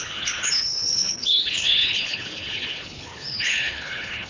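Outdoor woodland ambience of birds and insects calling: a rough, hissy call comes in three spells of about a second each, over a thin, steady high note.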